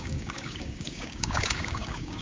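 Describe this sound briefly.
Bare feet wading through shallow water over mud, a string of irregular splashing steps, with wind rumbling on the microphone.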